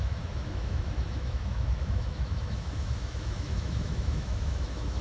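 Low, uneven rumble of a Union Pacific diesel locomotive approaching at a distance at the head of a loaded ballast train, with faint high bird chirps over it.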